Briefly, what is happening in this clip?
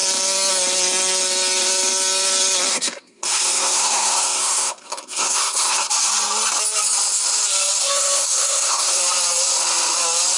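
Milwaukee cordless reciprocating saw running steadily as it cuts through the steel shell of a gas water heater.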